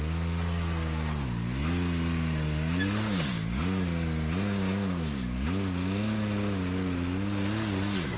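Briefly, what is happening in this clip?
Side-by-side UTV engine revving again and again as it crawls up a rock climb, its pitch swinging up and down with each stab of the throttle.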